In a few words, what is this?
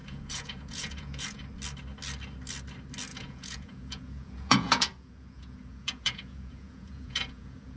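ratchet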